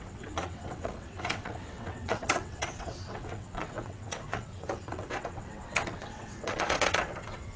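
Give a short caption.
Irregular metallic clicks and taps of a T-handle wrench on a gold bolt as it is turned into a scooter's plastic fairing. The bolt is threading into a plastic wall plug set in the stripped hole.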